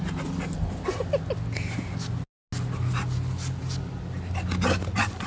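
Chow chow panting and whimpering, with a few short, high, rising whimpers about half a second in, over a steady low hum.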